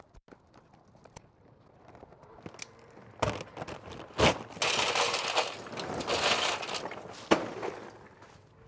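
Lump charcoal clinking and clattering into a metal chimney starter from a paper bag: scattered knocks at first, then a dense rattle for about two seconds past the middle, and one sharp knock near the end.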